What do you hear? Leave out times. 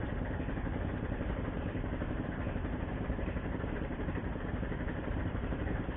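Steady drone of an idling engine, with a few faint clicks.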